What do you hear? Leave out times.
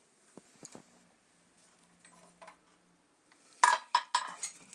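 Metallic clinks and clanks in quick scattered clusters from a small Pipsqueak multifuel stove being handled at its firebox door and fittings.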